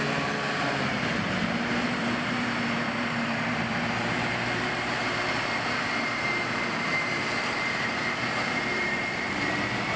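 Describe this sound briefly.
Heavy diesel engines of a CAT 992G wheel loader and a CAT 777C haul truck running steadily as the truck drives past, with a steady high whine over the engine drone.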